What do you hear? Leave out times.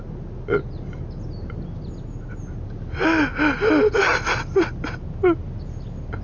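A person's non-speech vocal sounds.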